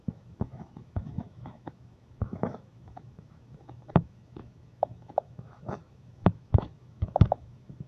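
Irregular light taps and clicks at uneven spacing, with a few brief high blips among them; the loudest come in the second half.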